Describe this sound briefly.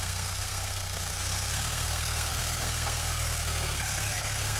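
JCB backhoe loader's diesel engine running as the machine pushes soil with its front loader bucket, the engine note stepping up and down several times as it works.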